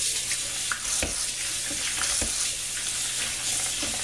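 Wet raw peanuts in their shells rummaged and sorted by hand in a plastic bowl in a stainless-steel sink, with a few short clicks and knocks of shells over a steady hiss.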